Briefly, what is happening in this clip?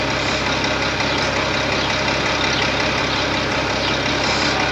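A tipper truck's diesel engine idling in one steady, unbroken drone with an even hum.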